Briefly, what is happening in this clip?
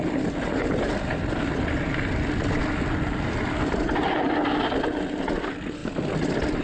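Mountain bike being ridden down a dirt singletrack trail. The tyres and bike make a continuous rolling rattle, with occasional sharp knocks over bumps.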